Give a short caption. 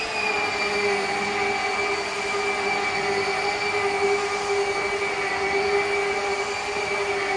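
Electric motor of a power tool running at a steady speed with an even whine.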